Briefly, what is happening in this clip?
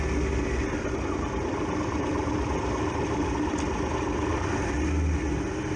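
Triumph Tiger Explorer XRx motorcycle's three-cylinder engine running under way, with wind rush. The engine note drops and picks up again a few times as the bike slows and gathers speed.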